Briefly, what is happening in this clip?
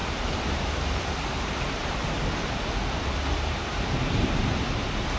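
Heavy rain pouring steadily, a dense even hiss.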